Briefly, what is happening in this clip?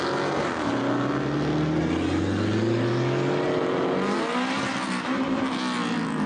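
A car engine at full throttle, accelerating hard through the gears: its pitch climbs and drops back at each of several gear changes.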